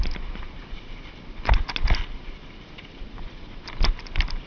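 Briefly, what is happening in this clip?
Fuji hardtail mountain bike rattling down a rough dirt and rock trail, picked up through a handlebar-mounted camera: irregular sharp knocks and clatter from the bike jolting over bumps, over a low rumble of tyres and wind.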